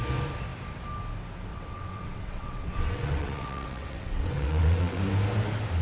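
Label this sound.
machinery warning beeper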